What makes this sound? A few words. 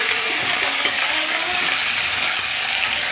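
frying vegetables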